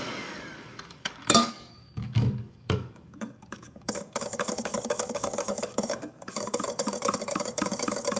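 Electric hand mixer beating egg whites, its motor winding down and stopping about half a second in. A few clacks and knocks follow, the loudest about one and a half seconds in. Then a wire whisk scrapes and clicks rapidly against a stainless steel bowl for about five seconds, finishing the whites to stiff peaks, and stops shortly before the end.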